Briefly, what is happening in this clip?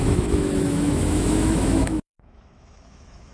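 Bass boat outboard motor running at speed across a lake, with water rushing past the hull and wind buffeting the microphone.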